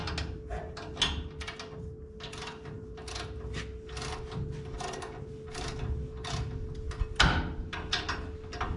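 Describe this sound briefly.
Hand ratchet wrench clicking in repeated short strokes as bolts on a new front disc-brake spindle are run in.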